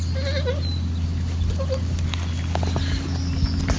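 Goats bleating faintly, two short bleats about half a second and one and a half seconds in, over a low steady hum.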